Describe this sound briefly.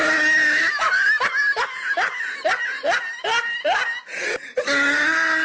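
A person laughing hard in quick, repeated bursts.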